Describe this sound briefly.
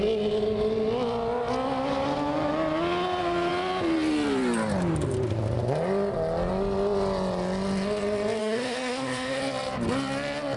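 TQ (three-quarter) midget race cars running laps on a dirt track, engines rising and falling in pitch as they accelerate and back off, with cars passing close by now and then.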